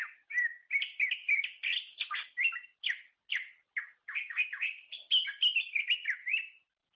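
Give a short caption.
Green leafbird (cucak ijo) singing vigorously in long phrases of rapid, chattering and whistled notes.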